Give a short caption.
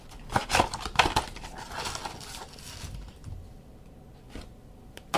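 Plastic wrapping on trading-card boxes and packs being cut and torn open and crinkled, with several sharp clicks and knocks from handling.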